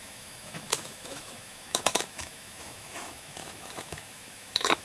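Light, sharp clicks and taps of a glass jar being handled on a wooden floor, single taps early and small clusters of quick clicks about two seconds in and near the end.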